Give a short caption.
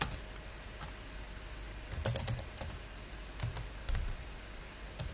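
Typing on a computer keyboard: runs of quick keystrokes broken by pauses, over a faint steady low hum.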